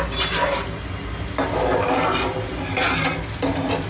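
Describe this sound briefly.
A slotted metal spatula stirring and scraping through a thin sauce in a nonstick frying pan.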